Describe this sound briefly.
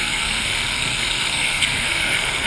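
Jet boat running fast on a river: a steady high-pitched engine and jet drone over rushing water, with wind buffeting the microphone.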